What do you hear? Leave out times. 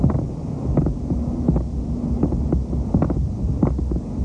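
Low rumble of wind on a camcorder microphone with a faint steady hum, broken by many irregular sharp knocks.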